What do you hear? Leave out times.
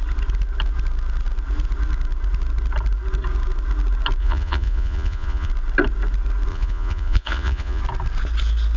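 Sportfishing boat's engines running steadily under heavy wind rumble on the microphone, with a few light knocks from the cockpit.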